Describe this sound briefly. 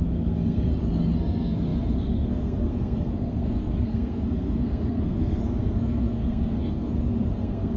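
Steady low rumble of an electric suburban train running along the line, heard from inside the carriage.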